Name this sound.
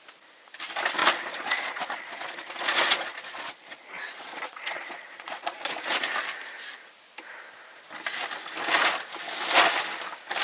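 rustling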